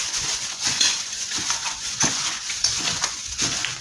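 Raw duck pieces being mixed by a plastic-gloved hand with wet seasonings and sour bamboo shoots in a stainless steel bowl: a steady wet stirring noise with a few sharp clicks as pieces knock against the bowl.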